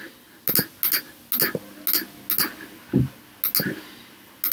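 Computer mouse clicking about twice a second as digits are entered one at a time on an on-screen calculator. Each click is a quick double snap of press and release, and there is one duller low thump about three seconds in.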